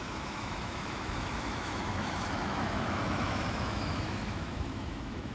Sound effects > Vehicles
A car passing by from distance on Lindforsinkatu 2 road, Hervanta aera. Recorded in November's afternoon with iphone 15 pro max. Road is wet.
rain, tampere